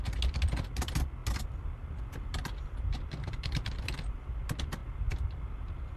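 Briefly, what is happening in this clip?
Typing on a computer keyboard: irregular runs of key clicks over a low steady hum.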